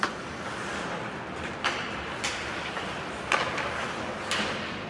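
Ice hockey play on a rink: about five sharp clacks of sticks and puck, spread across a few seconds, over a steady hiss of skates on the ice.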